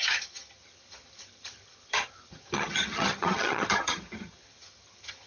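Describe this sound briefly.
Wooden fretsaw board being handled and clamped to a workbench: irregular knocks of wood on the bench and clicks and rattles of the clamp, in three bursts with short pauses.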